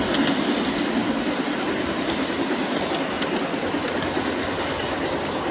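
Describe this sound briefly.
G-scale model freight cars rolling along garden railway track, heard from aboard the train: a steady rolling rumble with irregular sharp clicks as the wheels pass over rail joints.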